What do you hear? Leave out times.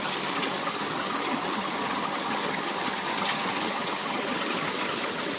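Rain falling steadily, an even dense hiss.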